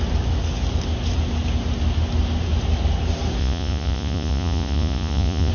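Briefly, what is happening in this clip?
Outdoor ambience: a steady, finely pulsing high insect trill over a low rumble on the microphone.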